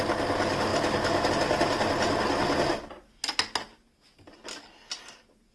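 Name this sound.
sewing machine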